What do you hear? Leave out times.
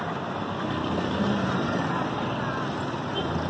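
Street traffic.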